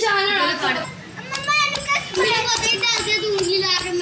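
A child's high voice, calling or speaking in long drawn-out sounds, with a few sharp knocks of a wooden pestle pounding green chillies and garlic in a clay mortar in the second half.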